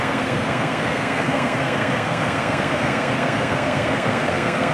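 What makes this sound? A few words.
river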